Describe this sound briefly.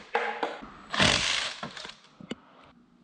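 Workshop disassembly noise: irregular clicks, knocks and plastic rattles of hand tools, fasteners and motorcycle fairing panels as a sport bike is stripped down, with a few longer stretches of clattering and scraping.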